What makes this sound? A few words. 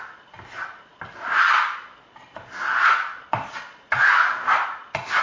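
plastering trowel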